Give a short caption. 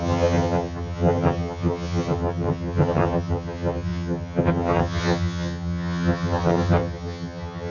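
Wind buffeting the microphone aboard a small motorboat under way at sea, with the boat's engine running steadily underneath and water rushing along the hull.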